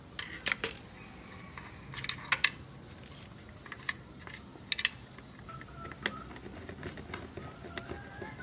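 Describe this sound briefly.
Sharp clicks and knocks of a circuit board and a plastic telephone case being handled and fitted together.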